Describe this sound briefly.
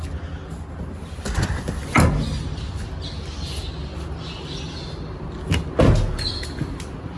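Sharp thumps and knocks from a car's folding rear seat and doors being handled: four loud ones spread across the stretch, with smaller clicks between, over a low steady hum.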